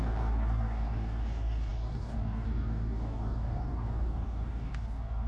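Low, steady rumble of a car engine running close by, with a faint rise and fall in pitch around the middle. Two sharp clicks near the end.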